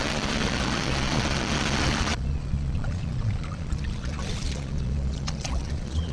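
Rush of water and wind as a small motor-driven boat speeds through the water, cut off abruptly about two seconds in. It gives way to quieter water sounds: a paddle dipping and dripping, with small scattered splashes and clicks.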